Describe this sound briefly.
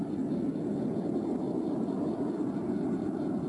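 Airplane passing overhead.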